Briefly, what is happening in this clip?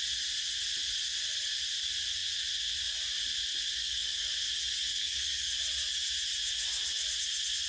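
Cicada calling: one steady, unbroken high-pitched buzz.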